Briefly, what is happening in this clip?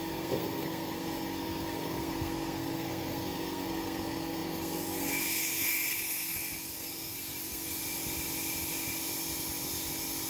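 High-speed dental air-turbine handpiece with water spray cutting an upper front tooth, preparing it for a porcelain crown. It runs in long stretches with short drops and restarts, over a steady hum.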